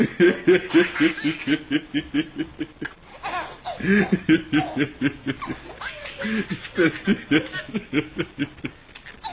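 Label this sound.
laughter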